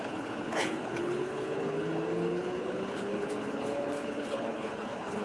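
Interior running noise of an Isuzu Erga Hybrid QSG-LV234N3 city bus moving off. A whine from the hybrid drive climbs slowly in pitch over about four seconds as the bus gathers speed, over steady engine and road noise. A single sharp click comes about half a second in.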